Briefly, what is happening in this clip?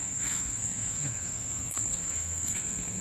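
Insects droning steadily at one high pitch.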